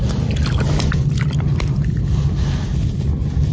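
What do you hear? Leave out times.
Phone handling noise: faint scrapes and rustling with a few short clicks.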